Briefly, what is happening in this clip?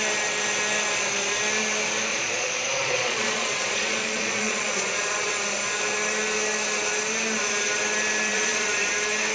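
Electric power tool motor running steadily under load at a workbench.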